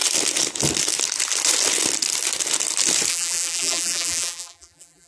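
Clear plastic packaging crinkling as it is handled: a dense run of crackles and rustles that stops about four and a half seconds in.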